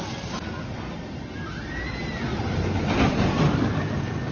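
Steel roller coaster train running along its track, a low rumble that grows louder about three seconds in as the train passes close overhead.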